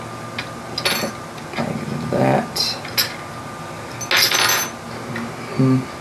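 Small metal parts and a soldering iron being handled on a table: a few light clinks, then a louder metallic clatter that rings for about half a second, about four and a half seconds in.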